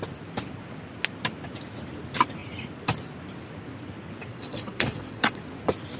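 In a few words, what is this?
campfire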